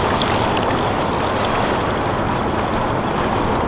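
Steady rushing noise of churning spillway water around the boat, even throughout, with no distinct events.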